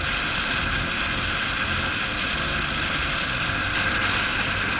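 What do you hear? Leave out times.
Buell XB12STT's air-cooled V-twin engine running at a steady cruise, mixed with constant wind rush on the bike-mounted microphone.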